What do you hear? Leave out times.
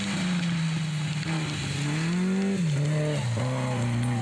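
Opel rally car's engine revving hard through the gears, its pitch climbing and dropping several times as it shifts and lifts off the throttle.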